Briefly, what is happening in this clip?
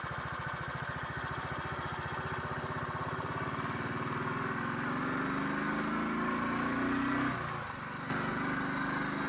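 Royal Enfield 500 Electra X single-cylinder four-stroke engine pulling the bike along under way.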